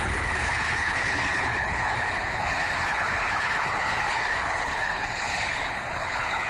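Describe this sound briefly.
A freight train of open wagons rolls past with a low rumble and the clatter of wheels over rail joints.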